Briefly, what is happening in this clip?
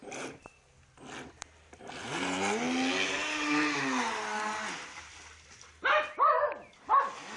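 A dog whining and yelping: long drawn-out cries that slide up and down in pitch, alternating with runs of short, quick yips.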